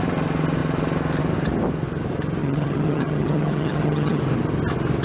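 Small gasoline engine of a Tomorrowland Speedway ride car running steadily under way, a buzzy drone that eases briefly about one and a half seconds in.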